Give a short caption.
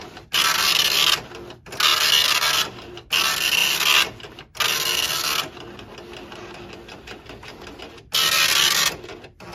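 Dot matrix printer printing line after line.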